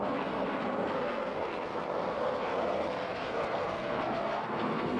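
Jet engine noise of an F/A-18 Hornet flying past, heard as a steady rushing noise with no change in pitch.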